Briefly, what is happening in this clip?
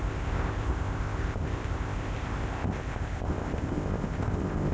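Wind buffeting the microphone at road speed on a Yamaha FJR touring motorcycle, with engine and tyre noise underneath, steady throughout.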